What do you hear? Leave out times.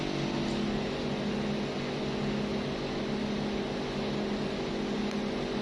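A steady low hum with an even hiss over it, like background room noise.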